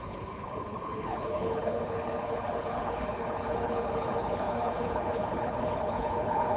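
BART train moving along the station platform: a continuous rumble with several steady whining tones, growing louder throughout.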